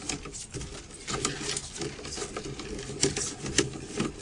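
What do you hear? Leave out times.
Drain inspection camera and its push-rod being fed along a sewer pipe: irregular clicks and knocks.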